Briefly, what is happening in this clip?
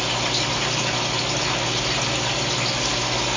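Aquarium filters running: a steady trickle of water with faint drips over a constant low hum.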